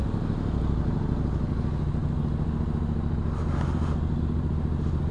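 Benelli TRK 502X's parallel-twin engine idling steadily.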